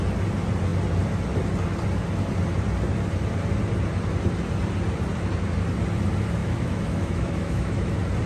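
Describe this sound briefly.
Steady low rumble with a faint hum from bakery machinery, unchanging throughout.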